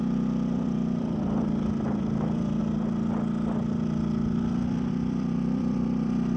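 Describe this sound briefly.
2010 Polaris Sportsman 850 XP ATV's 850 cc twin-cylinder engine running loud and steady through an exhaust pipe that is coming loose, which makes it sound close to straight-piped.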